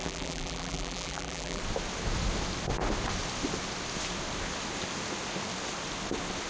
180219 Flag flapping in wind, noisy BAHAMAS
Flag on pole flapping in the wind. Bahamas. Rode NT2
flag, flapping, wind